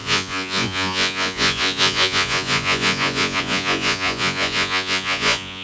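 Silky Gomboy folding pruning saw cutting through a standing trunk of hard, dense hornbeam in rapid, even strokes, about five a second. The sawing stops shortly before the end.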